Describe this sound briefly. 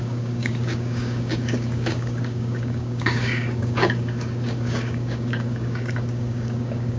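Close-miked chewing and wet mouth clicks of a person eating crisp cucumber slices.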